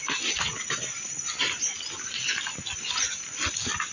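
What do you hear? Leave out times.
Footsteps crunching and rustling through dry leaf litter and grass, in irregular short crackles, over a steady high-pitched drone of insects.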